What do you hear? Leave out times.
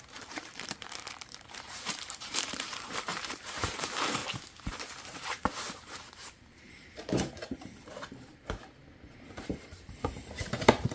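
Plastic packing bags crinkling and foam inserts and cardboard boxes rubbing and scraping in irregular bursts as collectible figurines are packed back into their boxes.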